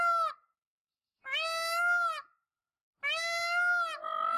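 Indian peafowl (peacock) giving loud, high, wailing calls: three long drawn-out calls with short silent gaps, then a steadier call and a quick run of shorter ones near the end.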